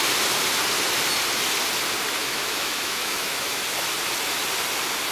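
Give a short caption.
Surf washing onto a sandy beach.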